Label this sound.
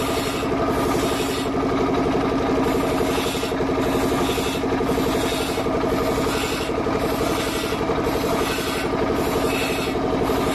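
blade grinder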